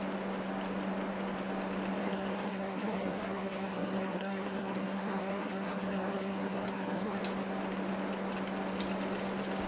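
Potter's wheel motor running with a steady low hum while clay is thrown on the spinning wheel head, with a few faint ticks.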